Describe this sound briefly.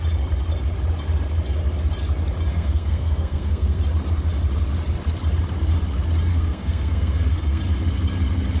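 Boat engine running with a steady low drone, with water and wind noise over it.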